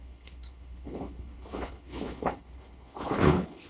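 Soft rustling of cloth being folded and pushed into a duffel bag, in a few short bouts, loudest near the end.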